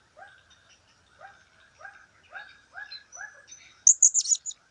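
Blue-crowned hanging parrot (serindit) calling. A lower chirp repeats about twice a second, then a quick burst of about six shrill, high-pitched chirps about four seconds in is the loudest part.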